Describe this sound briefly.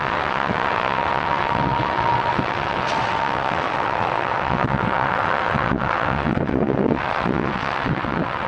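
Outdoor ambience: a steady rushing noise with a faint distant engine drone whose pitch drifts slowly, and faint voices.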